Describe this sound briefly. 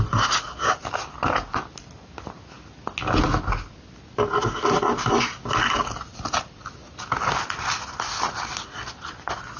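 Handmade paper packets and folded paper cards being handled and opened: irregular paper rustling and crinkling in bursts, with short quiet gaps between.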